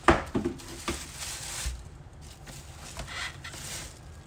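Thin black plastic bag around a pair of sneakers rustling and crinkling as a hand pulls it back in a cardboard shoebox, in a few separate bursts. A sharp knock about a third of a second in is the loudest sound, with a couple of smaller knocks just after it.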